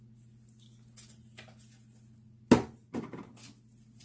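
A single sharp knock about two-thirds of the way through, followed by a few lighter knocks, over a steady low hum.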